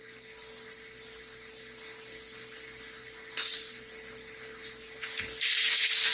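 Clear plastic piping bag rustling as it is squeezed and handled: a short burst a little over halfway through, then a longer, louder stretch near the end, over a faint steady hum.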